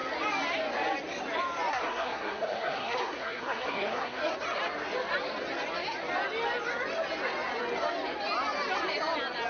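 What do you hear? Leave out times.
Crowd chatter: many people talking at once in overlapping conversations, holding steady throughout.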